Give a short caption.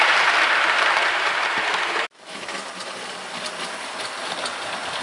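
Hornby W1 model locomotive and its Pullman coaches running on model railway track: a steady rushing clatter of wheels on rail.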